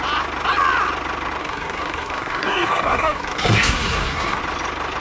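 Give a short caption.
A tractor engine running steadily.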